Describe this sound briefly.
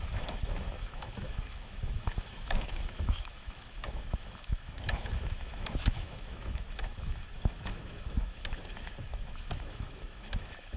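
Kayak paddle strokes splashing and dripping in fast, rippling river current, with rushing water and wind buffeting the camera microphone.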